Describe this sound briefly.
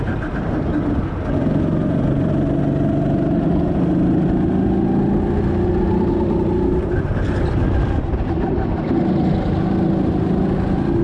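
Go-kart engine of a Birel N35 rental kart running under load.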